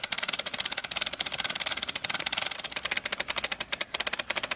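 Film projector running: a rapid, even clatter of mechanical clicks from the film-advance mechanism.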